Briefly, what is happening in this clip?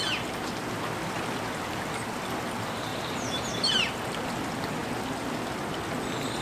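Steady rain falling.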